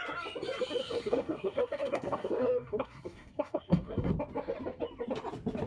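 Shamo-cross chickens clucking rapidly and excitedly at feeding time, hungry birds reacting to feed being brought in. About four seconds in there are several sharp knocks and a low thump.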